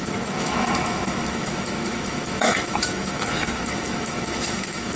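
A sharp metallic click about two and a half seconds in, and a softer one just after, as the hinged inner cover of a 1919 Rolex gold pocket watch is opened. Faint, fast ticking of the running watch goes on underneath.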